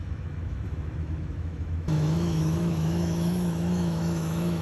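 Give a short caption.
Pulling tractor's diesel engine running flat out under load as it drags the weight sled.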